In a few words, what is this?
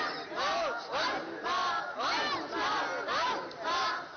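crowd chanting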